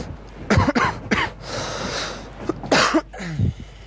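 A crying woman's short, breathy coughing sobs: three sharp bursts, each dropping in pitch, with a long hissing sniff or breath between them.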